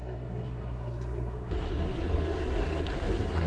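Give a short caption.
Outboard motor running steadily, pushing a small fishing boat.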